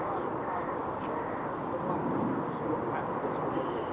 Epping Forest, Wanstead Flats, London, UK - Geese/Ducks at Wanstead Flats
Sun is setting, families etc enjoying the evening; geese (100s of them) and ducks swimming, some swans. Lots of flies/water insects in and around the waters edge. Getting some funny looks, a few questions asked..
Thanks